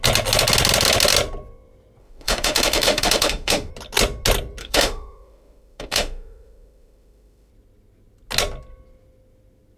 Sound effects > Other mechanisms, engines, machines
Old washing machine from the 90s, Bosch WFA2070.
The entire washing process, from start to finish Tascam DR680 Mk2 and four microphones - Rode NT4, Placed close to the washing machine door - AKG C1000S, Placed at the top of the washing machine - First pickup microphone, Placed inside the detergent container - Second pickup microphone, Placed on the mechanical controller I removed the top cover of the washer for better sound By the way, This washing machine is 30 years old and has never broken down, it still works perfectly.
Machine, Home, Washer, Mechanism, Machinery